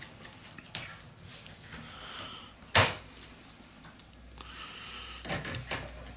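Small clicks and taps of a smartphone's internal metal bracket and connectors being pressed into place on the motherboard, with one sharp, louder click about three seconds in.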